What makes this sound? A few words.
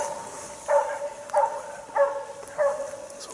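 dog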